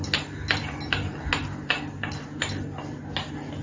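Brass sev maker (hand-screw noodle press) being screwed together and its handle turned: a run of light, irregular metal clicks and taps, about two or three a second.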